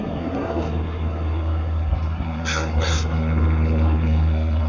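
A crow cawing twice in quick succession about halfway through, over a steady low hum.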